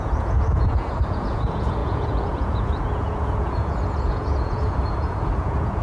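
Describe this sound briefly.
Open-air field ambience.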